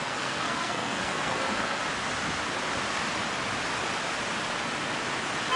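Cars driving through a flooded street, their tyres spraying water, with a steady rushing hiss. A short car horn beep sounds about five and a half seconds in.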